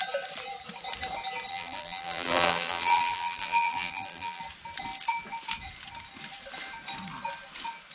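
Bells on a herd of goats and kids clinking and ringing as the animals move about, with a short rasping noise about two and a half seconds in.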